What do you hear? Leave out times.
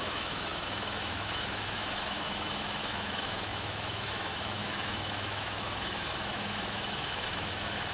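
HAL Dhruv twin-turbine helicopter running on the ground with its main rotor turning: a steady low rotor hum under a high, steady turbine whine.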